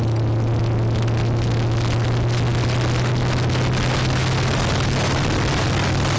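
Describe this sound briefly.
Harley-Davidson V-twin motorcycle engine running steadily at cruising speed, heard from on the bike with wind rushing over the microphone.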